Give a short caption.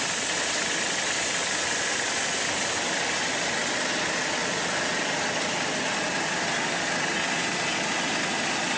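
Air bubble vegetable washing machine running, a loud, steady, even machine noise that does not change.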